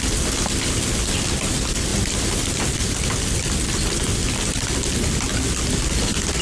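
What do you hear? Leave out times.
Snow sounds: a steady fine crackling hiss, thick with tiny irregular ticks, at an even level.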